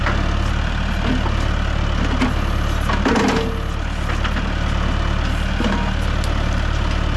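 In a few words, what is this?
tractor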